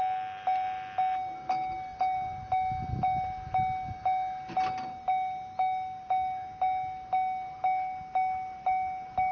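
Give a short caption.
Miniature railway crossing warning bell ringing its 'kan-kan' alarm.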